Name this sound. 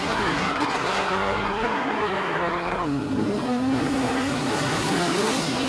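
car engine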